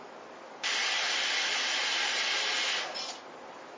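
Kitchen faucet turned on, water running in a steady hiss for about two seconds from about a second in, then tapering off as it is shut.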